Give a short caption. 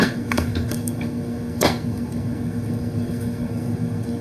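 Chef's knife cutting raw pork belly on a bamboo cutting board: soft slicing with about five sharp knocks as the blade meets or is set down on the wood.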